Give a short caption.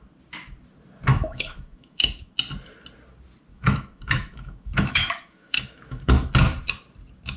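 A steel butter knife prying at the pop-up drain stopper of a clogged bathroom sink under standing water: a string of irregular metal clicks and knocks with small wet splashes.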